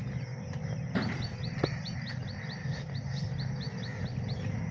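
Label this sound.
bird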